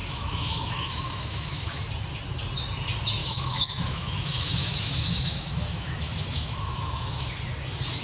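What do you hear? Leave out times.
Forest ambience.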